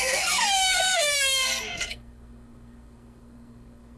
MyFreeSqueakyDoor NathanTarantla
My recording of a creaky door in my house before I put some oil on the hinge I've used in my audiobooks and productions. Enjoy!
squeaking, door, creak, squeaky, squeak, creaking, hinge, creaky, hinges, wood